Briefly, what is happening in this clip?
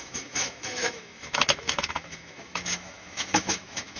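Short scratchy strokes and light taps of paint being worked onto a painting board by hand, coming in quick clusters.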